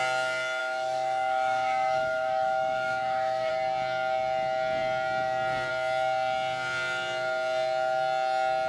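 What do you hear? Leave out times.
Federal Signal Thunderbolt 1003 rotating outdoor warning siren sounding at full speed, holding a steady pitch as its horn turns.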